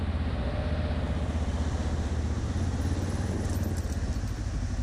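Trail motorcycle engine running steadily at low speed with a fast, even low pulse, heard from the rider's own bike, with a few light clicks about four seconds in.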